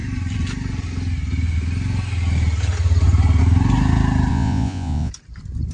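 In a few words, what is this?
tractor engine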